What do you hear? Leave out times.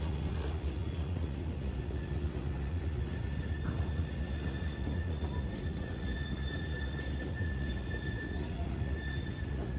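Loaded freight hopper cars rolling past over a grade crossing: a steady low rumble of steel wheels on rail, with long drawn-out high wheel squeals coming and going.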